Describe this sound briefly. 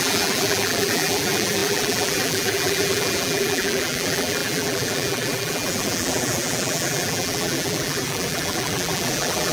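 Steady machinery noise of a running plastic hose extrusion line: a continuous hiss and hum with a faint steady whine.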